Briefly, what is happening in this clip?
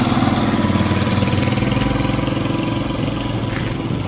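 A motorcycle engine running as the bike rides past.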